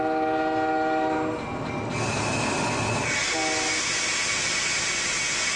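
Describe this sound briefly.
F40PH-2 diesel locomotive's multi-chime air horn heard from inside the cab: a long blast, a brief short toot.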